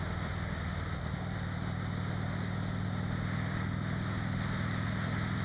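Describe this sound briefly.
Harley-Davidson motorcycle's V-twin engine running at road speed, heard from the rider's seat with wind rushing over the microphone. The engine note shifts down and back up several times as the throttle changes.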